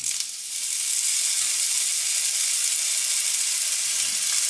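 Washed chanterelle mushrooms dropped by the handful into hot sunflower oil in a frying pan, sizzling. The sizzle starts suddenly about a third of half a second in, at the first handful, and then stays loud and steady.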